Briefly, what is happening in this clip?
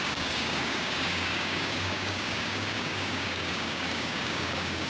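Heavy rain pouring steadily on a city street, with a low drone of traffic underneath.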